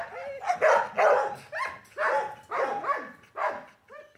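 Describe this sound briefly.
A dog barking rapidly and over and over.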